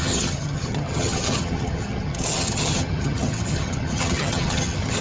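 Light rustling and handling noises as a hand moves about the cats' plastic shelter and blanket, with a couple of soft knocks about four and a half seconds in.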